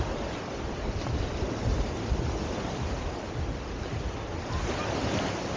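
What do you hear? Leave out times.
Sea surf washing onto the beach in a steady rush, with wind buffeting the microphone in uneven low rumbles.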